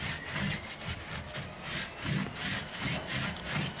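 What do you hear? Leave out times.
Brush scrubbing paint onto a large hanging canvas.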